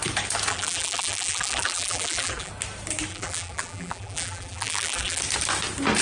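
Plastic food packaging and a paper delivery bag crinkling and rustling as groceries are lifted out and handled, with a quieter pause in the middle.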